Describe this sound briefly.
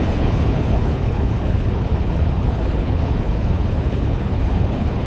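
Steady roar of the American Falls and the rushing Niagara River, with wind rumbling on the microphone.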